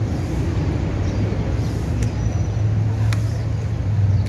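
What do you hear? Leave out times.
Steady low rumble of road traffic.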